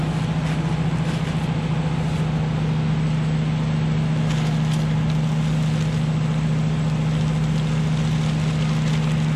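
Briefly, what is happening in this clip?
Vapor blasting unit running at a steady level with a constant low drone.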